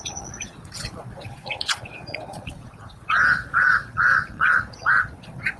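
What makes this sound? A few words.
bird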